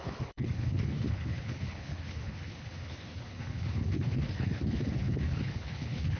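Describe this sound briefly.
Wind buffeting the microphone.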